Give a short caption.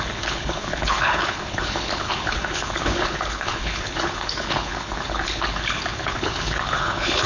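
Wet squelching and smacking of a raw sea cucumber being squeezed and handled by hand.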